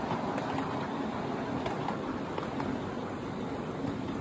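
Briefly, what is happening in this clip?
Miniature ride-on railway train running on its track, heard from one of the passenger cars.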